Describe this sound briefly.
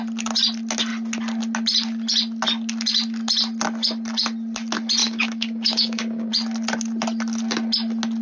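Plastic snap-on lids pressed onto small plastic food containers, and the containers set down on a countertop.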